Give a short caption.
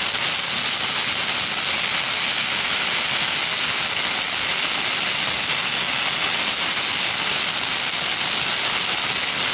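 Many long strings of red firecrackers going off at once: a loud, dense, unbroken crackle of bangs with no gaps.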